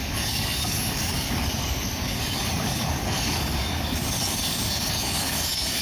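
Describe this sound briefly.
Union Pacific intermodal freight train's cars rolling past at steady speed: continuous loud wheel-on-rail noise with flickering high-pitched wheel squeal and the clack of wheels over rail joints.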